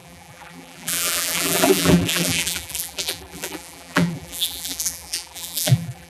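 Handling noise as a plastic drone remote controller is pulled out of its foam case. There is a rustling scrape about a second in, then scattered light clicks and knocks, with a dull thump near the start and another near the end.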